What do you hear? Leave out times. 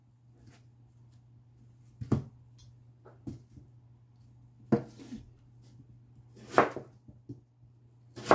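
Kitchen knife chopping through a large Korean radish into thick rounds and striking a plastic cutting board.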